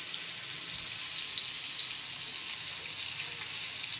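Semolina-and-gram-flour-coated black pomfret pieces shallow-frying in oil on a flat iron tawa: a steady sizzle with small scattered crackles.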